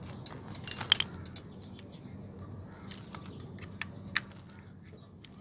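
Scattered small clicks and clinks of a metal diecast toy car and hand tools being handled, a screwdriver working at the screws in the toy's base; the sharpest clink comes about a second in.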